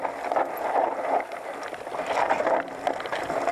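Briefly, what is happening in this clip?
Mountain bike rolling fast down a rocky dirt singletrack: tyres crunching over dirt and loose stones while the bike rattles.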